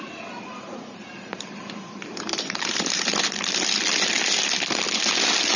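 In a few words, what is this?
food pouch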